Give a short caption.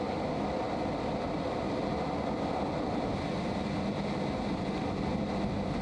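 Steady cabin noise inside a Boeing 737-800 moving slowly on the ground: the CFM56 jet engines running at low power over a continuous rumble.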